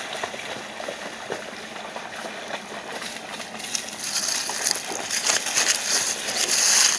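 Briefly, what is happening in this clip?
Golden retrievers splashing and sloshing as they wade and run through shallow river water.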